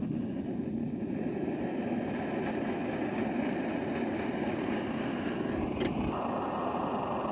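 Optimus liquid-fuel camp stove burning steadily with a rushing hiss. About six seconds in, an aluminium kettle is set on the burner with a light clink, and the burner sound turns brighter under the kettle.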